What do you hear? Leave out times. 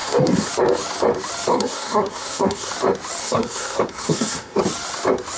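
DIY UV flatbed printer built from an Epson R1400, printing.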